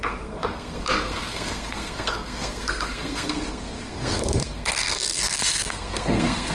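Workshop handling noises of parts being fitted to a dirt bike: light clicks and knocks, then a hiss lasting about a second, four and a half seconds in, which is the loudest sound.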